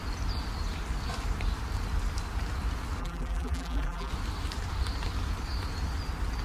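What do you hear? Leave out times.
Steady nature-sound ambience: an even hiss with a low rumble underneath, and high chirping that comes and goes several times.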